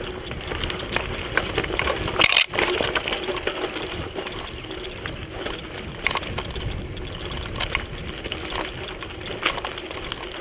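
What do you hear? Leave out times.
Mountain bike ridden fast down a dirt singletrack: tyres rolling over dirt and loose stones.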